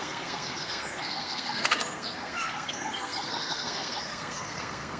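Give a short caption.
Egrets calling in a colony.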